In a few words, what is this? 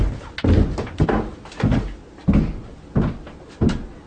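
thumping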